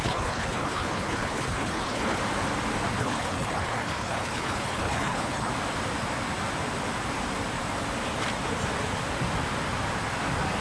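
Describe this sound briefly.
Steady road traffic noise.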